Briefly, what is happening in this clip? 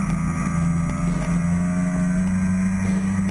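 Speedboat engine running hard at speed.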